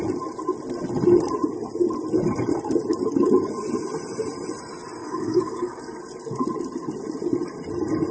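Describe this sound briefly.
Underwater sound on a coral reef: a steady, muffled rush of water that swells and ebbs irregularly, with faint scattered clicks.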